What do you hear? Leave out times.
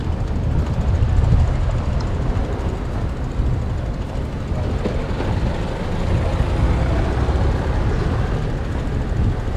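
Wind rumbling on the microphone of a moving bike, mixed with road traffic noise.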